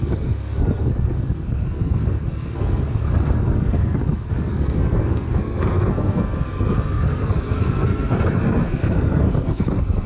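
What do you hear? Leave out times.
Heavy wind noise on the microphone over a BMW R1150RT's 1130 cc boxer twin running at road speed, with tyres hissing through standing water on a rain-soaked road.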